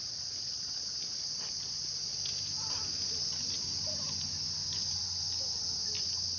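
Steady high-pitched chorus of insects such as crickets, unbroken throughout. A low hum joins beneath it about one and a half seconds in and fades near the end.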